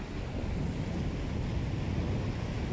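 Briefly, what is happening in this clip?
Sea surf breaking and washing over shore rocks in a steady rushing noise, with wind buffeting the microphone as a deep rumble.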